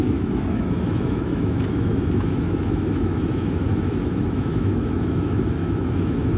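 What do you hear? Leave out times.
Forced-air burner of a homemade clay-and-perlite furnace, fed air by an air compressor, running steadily with a low rushing noise and a faint steady whine above it.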